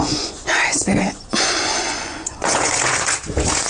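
A deck of tarot cards being shuffled by hand: several spells of papery rustling and fluttering, the longest and loudest a dense riffle of about a second near the end.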